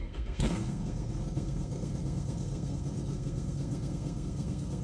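A car engine comes in abruptly just under half a second in and runs loud and steady at a constant pitch.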